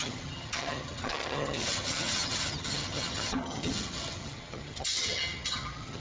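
Gas grill grate being scraped with a long metal tool: rasping strokes for about three seconds, then one more short scrape about four and a half seconds in, over a steady low rumble.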